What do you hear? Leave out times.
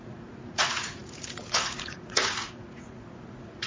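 Close-miked chewing of sweet granadilla pulp.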